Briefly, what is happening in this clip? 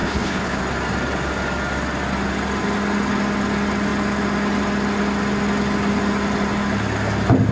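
Garbage compactor truck's diesel engine running at idle.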